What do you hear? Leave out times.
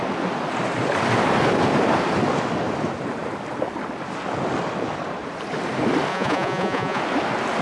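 Ocean surf breaking on a sandy beach.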